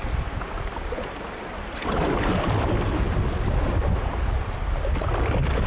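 River water washing and splashing along a kayak's hull, swelling twice, over a steady rumble of wind on the microphone.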